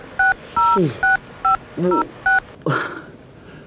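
Mobile phone keypad being dialed: about seven short touch-tone beeps in quick succession, one per key pressed, stopping about two and a half seconds in. A man's short laughs come between the beeps.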